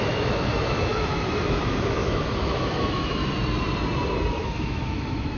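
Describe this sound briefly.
Hanshin 5700 series electric train running in alongside the platform.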